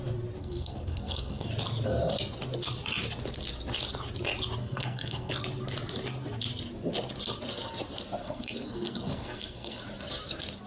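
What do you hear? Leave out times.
Close-up eating sounds: fingers mixing rice with fish and curry on a plate, and chewing, with irregular small wet clicks and smacks.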